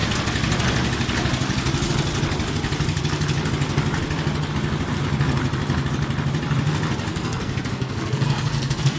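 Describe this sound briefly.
Concrete mixer's engine running steadily with a low hum while the drum turns.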